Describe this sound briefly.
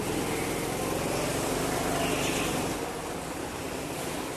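Onboard sound of a go-kart's engine running at speed, its pitch climbing and falling repeatedly as the kart accelerates and slows through the track.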